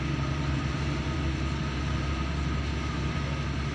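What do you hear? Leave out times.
Ihan Batak ferry's engine running under way: a steady low drone with a constant hum, over the rush of water along the hull.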